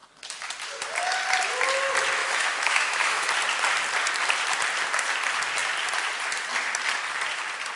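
Audience applauding, swelling up quickly, holding steady and tapering off near the end, with a voice briefly calling out about one and a half seconds in.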